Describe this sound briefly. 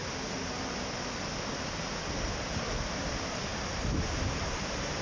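Rushing mountain creek: whitewater pouring over boulders in a steady rush of water, with low thumps of wind on the microphone now and then.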